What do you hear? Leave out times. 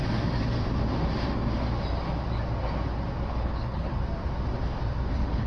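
Steady running noise of a JR Yokohama Line E233-series electric commuter train, heard from inside the carriage while travelling at speed: a continuous low rumble with an even wash of wheel and rail noise above it.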